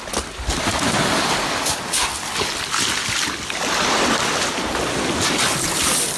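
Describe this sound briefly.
Footsteps crunching on shingle pebbles over surf washing in on a shingle beach.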